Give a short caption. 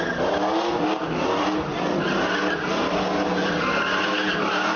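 Lowered pickup truck doing donuts with its tyres screeching.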